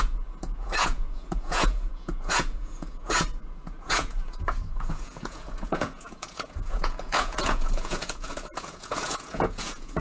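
Clear plastic shrink-wrap on sealed trading-card boxes being handled and torn off by gloved hands: a run of short crinkling rips, about one a second at first, then irregular rustling and tearing.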